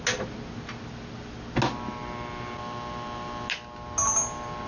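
High-voltage transient generator test rig firing into a multimeter: a few sharp clicks, then a steady electrical hum from about two seconds in, broken by one sharp, loud crack a little past halfway.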